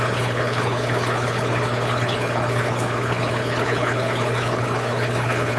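Aquarium filter running: a steady splash of moving water over a low, even hum.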